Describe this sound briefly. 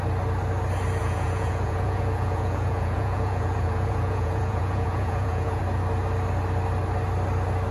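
A steady low machine hum with a fainter steady whine above it, unchanging throughout.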